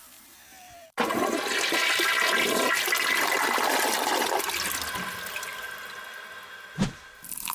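Coke-and-Mentos geysers gushing: a sudden loud rush of fizzing, spraying soda foam from 2-litre Coca-Cola bottles that slowly dies down over several seconds. A single thump comes near the end.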